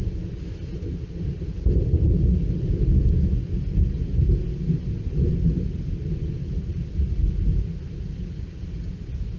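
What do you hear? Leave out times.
Long rolling thunder.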